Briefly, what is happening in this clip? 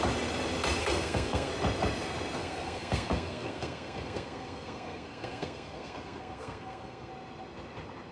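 A yellow JR 115-series electric train passing close by. It grows louder, its wheels click rapidly over the rail joints at its loudest, and it fades as it moves away.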